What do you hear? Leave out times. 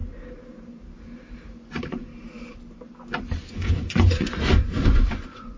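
Handling noises of a plastic fluid jug and a plastic syringe: irregular bumps, scrapes and rustles as the jug is held and tipped and the syringe draws fluid from its neck.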